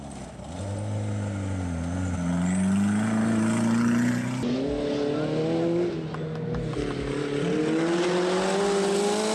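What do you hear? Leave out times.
Off-road racing 4x4 engines revving, their pitch falling and climbing again over and over as the vehicles slow and accelerate. The sound changes abruptly a few times.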